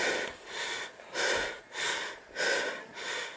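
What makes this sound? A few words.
dog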